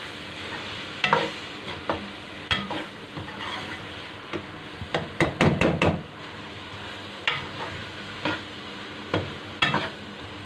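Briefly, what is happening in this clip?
Metal spatula stirring and scraping chopped ridge gourd in a metal pot, with irregular clinks against the pan over the steady sizzle of the vegetables frying in oil and spices.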